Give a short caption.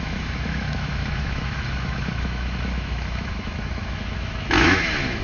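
Motorcycle engine running steadily at low road speed, with wind noise on the microphone. There are a few short clattering knocks.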